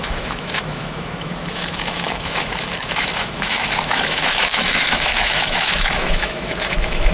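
Plastic crinkling and rustling in irregular crackles that build up, are loudest toward the middle, and die down near the end.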